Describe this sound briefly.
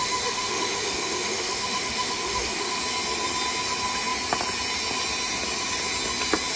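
KitchenAid stand mixer running with its flat beater creaming butter, sugar and eggs, its motor giving a steady whine.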